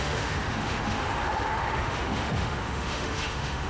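Outdoor background of a steady low hum and hiss, with faint short bird chirps now and then.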